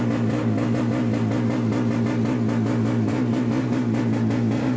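Drag-racing motorcycle engine running loud at steady, held revs, its pitch wavering slightly.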